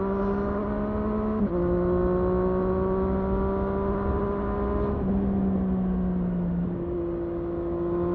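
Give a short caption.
Triumph Street Triple S inline three-cylinder engine through an SC-Project SC1-R slip-on exhaust with its dB-killer fitted, heard from the rider's backpack while riding.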